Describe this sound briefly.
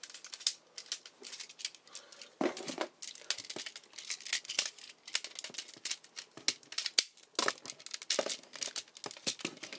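Hard plastic toy train cars of a DX combining robot being handled and fitted together: irregular clicks and clacks.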